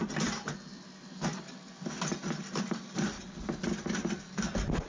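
Thick slices of bread being handled and pushed into the slots of a stainless steel toaster: irregular knocks, scrapes and clicks against the metal, with a low steady hum underneath.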